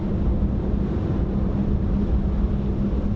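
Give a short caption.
Wind buffeting the microphone over a steady low engine hum from the boat carrying the camera, with the rush of water.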